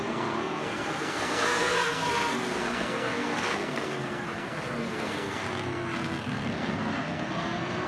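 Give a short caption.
A field of late model stock cars racing around a short oval, their V8 engines rising and falling in pitch as they go through the turns and down the straights.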